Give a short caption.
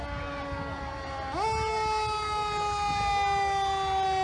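Fire engine siren wailing.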